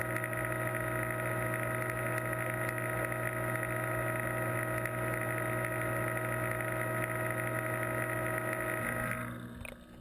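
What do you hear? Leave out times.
Steady mechanical hum of an aquarium pump, a low drone with several fixed tones.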